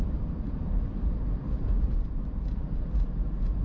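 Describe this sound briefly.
A car driving, heard from inside the cabin: steady engine and road noise, a low rumble whose engine note shifts now and then.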